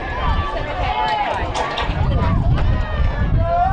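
Voices shouting and calling out across a football field, in long rising and falling calls, over a low rumble.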